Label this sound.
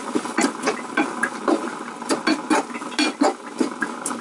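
wooden spoon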